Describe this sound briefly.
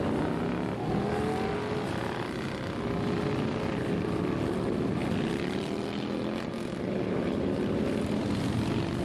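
A procession of large cruiser and chopper motorcycles riding past one after another, their engines rumbling in a continuous overlapping drone, with pitches climbing as riders pull away.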